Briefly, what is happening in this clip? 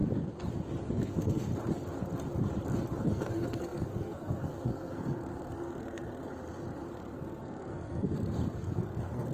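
Bicycle being ridden over city streets: a continuous rattle from the tyres and frame, with frequent small knocks and clicks over bumps.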